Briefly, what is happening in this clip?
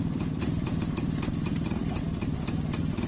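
Rajdoot 175's single-cylinder two-stroke engine idling steadily.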